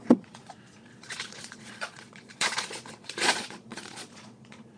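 Wrapper of a 2014 Topps Chrome football card pack being torn open and crinkled by hand: a sharp click just after the start, then a run of crackling rustles, loudest in the middle.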